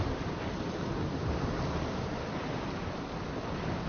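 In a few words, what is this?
surf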